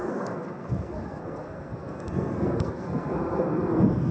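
Steam train running along the line, a steady low rumble of the working locomotive and its wheels on the track that swells near the end.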